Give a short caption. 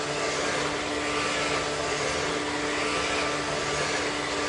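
Philips SmartPro Active robot vacuum cleaner running with its suction fan set to a higher power: a steady whir with a low hum underneath.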